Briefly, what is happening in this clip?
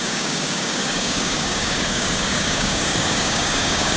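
Rushing white water of a small waterfall and rapids on a rocky river, a steady noise without pitch.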